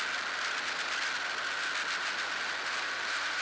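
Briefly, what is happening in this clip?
Formula 2000 race car engine running, heard loud through the onboard camera as a steady drone with a constant high whine.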